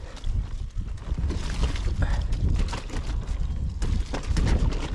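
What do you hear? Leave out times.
Wind buffeting the microphone over a mountain bike rolling down a wet, muddy moorland trail: its tyres run through mud and grass, and the bike rattles with scattered knocks over bumps.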